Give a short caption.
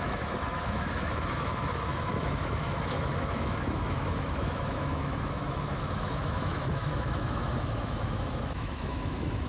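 Diesel engines of excavators and dump trucks running, a steady low rumble.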